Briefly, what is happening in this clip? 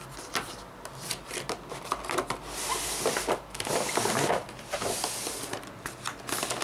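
Cardboard box and clear plastic packaging tray being handled as a diecast model is taken out of its box: rustling and sliding scrapes of card and plastic with scattered clicks and taps.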